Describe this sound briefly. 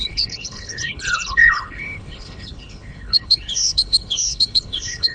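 Small songbirds singing.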